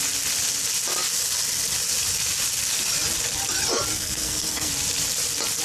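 Spices frying in hot ghee for the tempering (phutana) of dalma: a steady sizzle, with a ladle stirring and scraping the pan a couple of times.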